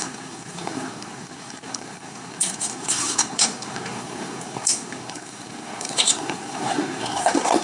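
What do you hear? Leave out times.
A person chewing Igloo ice with soft crunches, an uneven run of crisp crunches and bites with a few sharper cracks.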